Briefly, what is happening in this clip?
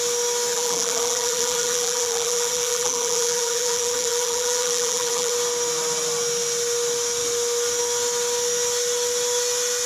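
A machine whining at one steady, unchanging pitch, with a hiss above it.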